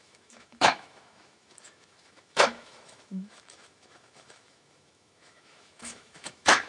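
A long wooden staff being swung hard in separate strokes: four short, sharp sounds one to two seconds apart, the third fainter than the rest.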